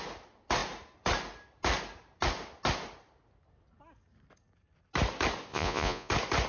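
Pistol gunfire during a practical-shooting stage: a string of shots about half a second apart, a pause of about two seconds while the shooter moves to the next position, then a faster string of shots, mostly in quick pairs. Each shot is sharp with a short echo.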